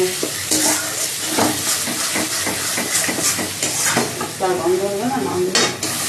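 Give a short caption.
Spice paste frying in oil in a steel kadai, a metal spatula stirring and scraping against the pan.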